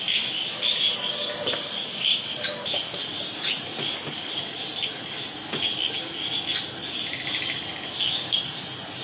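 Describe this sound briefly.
Night insect chorus: a steady high trill with a lower chirping pulsing irregularly over it.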